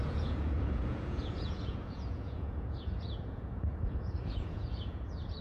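Small birds chirping in short repeated bursts over a steady outdoor background hum, with a couple of brief low thumps in the second half.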